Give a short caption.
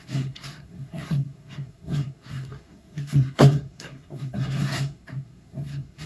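Hands kneading and squishing a cornstarch-and-Jell-O putty in a bowl: irregular squelches and rubbing.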